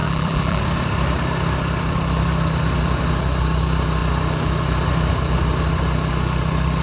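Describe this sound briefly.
Motorcycle engine running at a steady cruise, a constant low hum with road and wind noise, heard from the rider's seat.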